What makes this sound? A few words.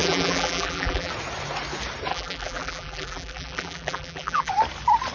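dog splashing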